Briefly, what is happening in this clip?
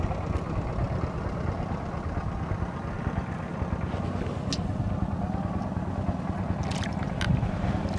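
A steady low mechanical drone.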